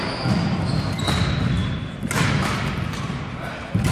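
Badminton rally: sharp racket strikes on the shuttlecock every second or so, the last one the loudest, with short high squeaks from sneakers on the wooden court floor, all echoing in a large gym hall.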